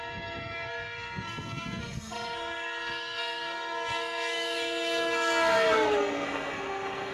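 Diesel locomotive horn held in one long multi-note blast as the engine approaches at speed, growing louder. As the locomotive rushes past about six seconds in, the horn drops in pitch, and the rush of the engine and its wheels on the rails follows.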